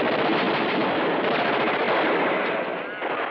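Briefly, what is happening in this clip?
Machine-gun fire, nearly continuous, with a few short pauses.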